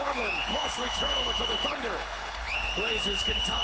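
Televised basketball game: arena crowd noise under a commentator's voice, with two long, steady high whistles, each about a second or more.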